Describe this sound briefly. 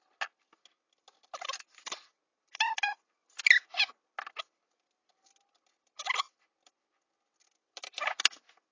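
Scattered short clicks, rattles and squeaks of hand tools and small parts being picked up and handled on a workbench, about a dozen separate sounds with silence between them.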